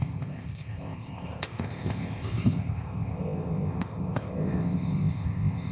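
Steady low rumble of wind on the microphone by open water, broken by a few sharp clicks: one a little under two seconds in, and two close together just past four seconds in.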